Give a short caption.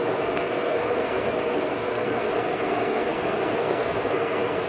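Bombardier Dash 8-300's Pratt & Whitney Canada PW123 turboprop engines and propellers running, heard from inside the cabin as a steady drone.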